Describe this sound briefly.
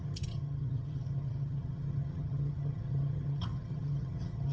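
Light, scattered metallic clicks of a precision Phillips screwdriver turning a tiny 1.5 mm screw out of a MiniDisc player's metal back cover.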